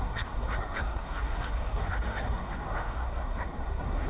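A small flock of white domestic ducks quacking quietly, short calls coming two or three a second.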